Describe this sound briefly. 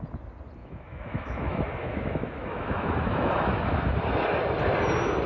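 Embraer E175 regional jet's twin turbofan engines on final approach, passing overhead.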